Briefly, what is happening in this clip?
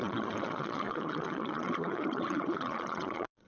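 Scuba divers' exhaled air bubbling loudly from their regulators underwater, in long surges with two short lulls.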